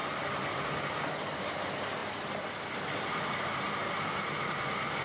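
Machinery running with a steady hum and a faint high whine. A few light clicks or knocks come through it, two of them close together near the end.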